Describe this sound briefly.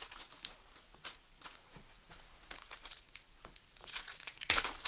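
Foil trading card packs crinkling and tearing as they are handled and ripped open by hand, in irregular bursts.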